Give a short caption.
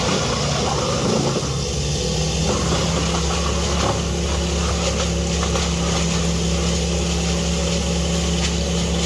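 Vermeer BC1500 brush chipper running steadily, blowing wood chips through its discharge chute into a chip truck's box.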